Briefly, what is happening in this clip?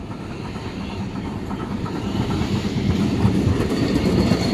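Vintage Lisbon two-axle tram approaching on street rails, its steel wheels and running gear rumbling and clattering, growing steadily louder as it nears.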